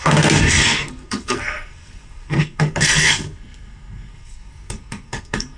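Granules of charcoal and small moisture-absorbing beads poured out of a compressor's filter cartridge, rattling into a plastic tub in two pours, followed by a few light taps as the cartridge is knocked against the tub to shake out the rest.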